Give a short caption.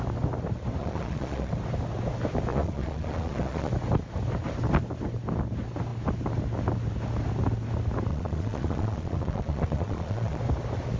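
A 50 hp outboard motor running steadily at speed while towing a water skier, its constant low drone mixed with the rush of the boat's wake. Wind buffets the microphone throughout.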